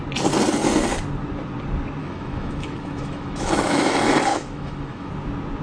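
Two long slurps of cold naengmyeon noodles drawn into the mouth from chopsticks, each about a second long, one just after the start and one about three and a half seconds in.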